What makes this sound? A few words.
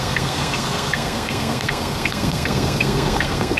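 turn signal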